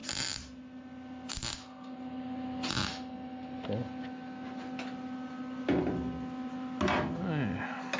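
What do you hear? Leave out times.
MIG welder laying a series of short tack welds on a sheet-steel cab corner. Each tack is a brief crackling burst.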